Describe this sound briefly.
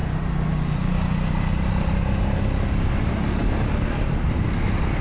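Triumph Speed 400's single-cylinder engine running steadily as the motorcycle is ridden.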